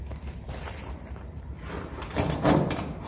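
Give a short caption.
Scraping and knocking on wooden roof rafters as swiftlet nests are picked off them.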